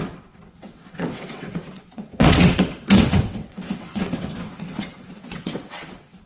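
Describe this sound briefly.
Plastic clicks, knocks and rattles as a 2020 Subaru Crosstrek's plastic front grille is worked loose by hand, its push-down retaining clips popping free.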